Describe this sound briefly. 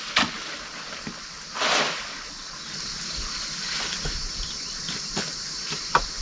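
A steady high insect hum, with scattered light taps and rustles as leafy greens are handled and cut with a knife.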